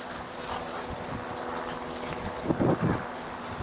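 Two dogs play-fighting, with scattered light scuffling and clicks and one brief, loud growl about three seconds in.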